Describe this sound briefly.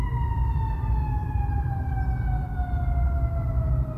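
A siren outside, one long wail winding slowly down in pitch.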